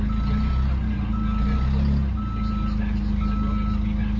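Forklift backup alarm beeping about once a second, each beep a steady high tone about half a second long, over the low running of the forklift's engine as it reverses.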